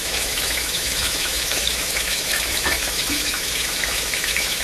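Cornmeal-breaded catfish nuggets frying in hot oil in a cast-iron skillet: a steady sizzle with many small crackles and pops.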